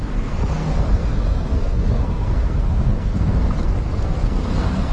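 Strong wind buffeting the microphone over the rush of waves and the sailboat's wake churning past the stern, a loud, steady noise.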